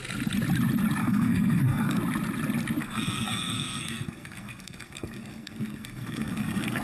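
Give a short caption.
Muffled underwater gurgling and rumbling of a scuba diver's exhaled bubbles and water moving past the camera housing, coming in waves.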